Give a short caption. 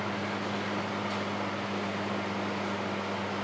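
A steady low hum under an even hiss of room background noise.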